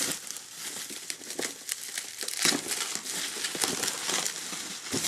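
Bubble wrap crinkling and rustling in irregular crackles as it is handled and pulled off a small box.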